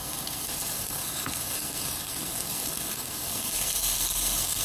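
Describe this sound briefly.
Steaks, bratwurst and shrimp and chicken skewers sizzling over hot coals on a Weber kettle grill.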